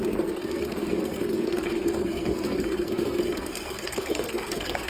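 A thin stream of water running and splashing from a tube fixed to a vibrating subwoofer cone, in a steady noisy trickle. A steady drone under it fades about halfway through.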